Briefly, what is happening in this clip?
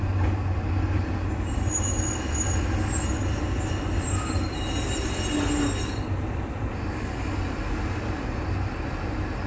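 Kanto Railway Joso Line diesel railcar running.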